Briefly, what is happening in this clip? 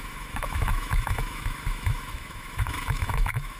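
Dirt bike engine running while riding a rough wooded trail, heard through a bike-mounted camera housing, with frequent irregular knocks, rattles and thumps as the bike goes over bumps and roots.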